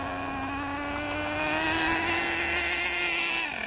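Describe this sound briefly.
Small engine of a radio-controlled off-road car buzzing as it drives, its pitch rising and falling with each burst of throttle and braking.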